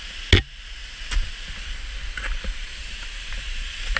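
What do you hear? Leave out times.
Technical ice axe picks striking the ice of a frozen waterfall.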